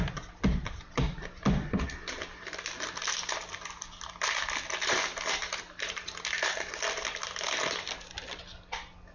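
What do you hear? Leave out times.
A foil trading card pack wrapper being torn open and crinkled.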